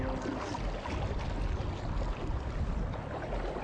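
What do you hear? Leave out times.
Steady rush of flowing river water, with a low rumble underneath.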